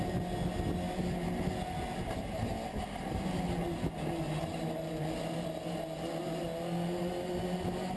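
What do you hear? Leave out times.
Racing pickup truck's engine heard from inside the cab under hard acceleration.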